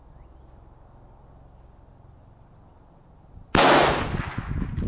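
A single shot from a Marlin Papoose .22 LR semi-automatic rifle firing a CCI Stinger hypervelocity round, a sudden sharp crack about three and a half seconds in, trailing off over about a second.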